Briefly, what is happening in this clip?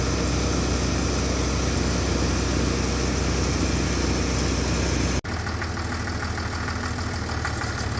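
Case 2290 tractor's diesel engine running steadily while it powers a silage bagger.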